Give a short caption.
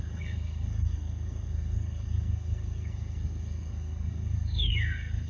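Forest ambience: a steady high insect drone.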